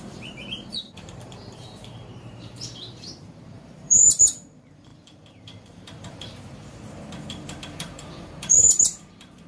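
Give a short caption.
Male blue-crowned hanging parrot (serindit) calling.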